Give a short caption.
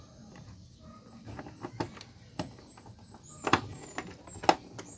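Plastic clicks, taps and knocks of a CRT TV's front-button circuit board and its wire harness being handled and fitted back into the plastic cabinet.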